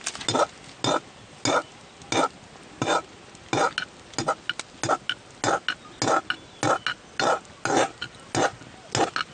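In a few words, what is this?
ladle in pot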